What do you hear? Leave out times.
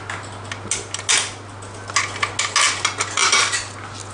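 Irregular metallic clinks, knocks and scrapes as the metal CVT transmission cover of a SYM CruiSym 300 scooter is handled and fitted back over the belt drive, some clinks ringing briefly. A steady low hum runs underneath.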